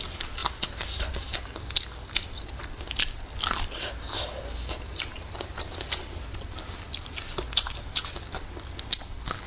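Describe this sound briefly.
Close-miked biting and chewing of boiled yellow waxy corn on the cob: kernels crunch and click in quick runs as they are bitten off the cob, with wet chewing between bites.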